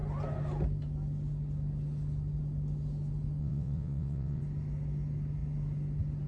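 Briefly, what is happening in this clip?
Steady low electrical hum inside a stationary electric passenger train.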